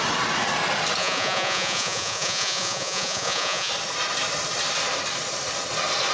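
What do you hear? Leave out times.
Cutting torch flame hissing steadily as it heats a quarter-inch round steel bar.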